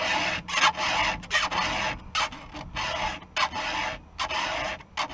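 Round chainsaw file rasping across the cutters of a saw chain, hand-sharpening it in a quick series of short strokes, about two a second.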